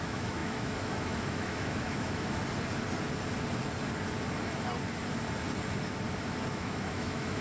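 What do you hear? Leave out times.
Steady cabin noise of a Boeing 767-200ER airliner on approach, heard from a window seat over the wing: engine and airflow noise with a constant hum tone running through it.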